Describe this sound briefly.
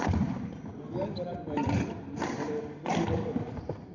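A badminton rally in a large hall.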